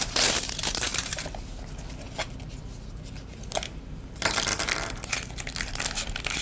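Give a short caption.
Crinkling and crackling of wrapper and a plastic LOL Surprise ball being handled and opened by hand.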